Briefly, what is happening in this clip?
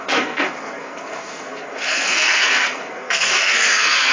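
Freshly sharpened kitchen knife slicing through a sheet of printed paper as a sharpness test.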